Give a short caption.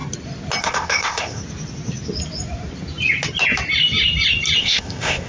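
Metal spoon tapping an egg to crack it over a steel bowl.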